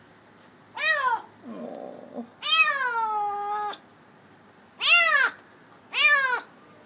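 Kitten meowing four times, each call rising and then falling in pitch; the third is a long, drawn-out meow of about a second.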